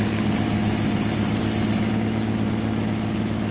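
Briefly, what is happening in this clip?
Light aircraft's piston engine and propeller running at high power, heard from inside the cockpit.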